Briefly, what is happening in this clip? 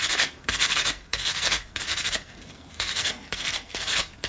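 Gloved hands rubbing a revolver's grip panel in repeated strokes.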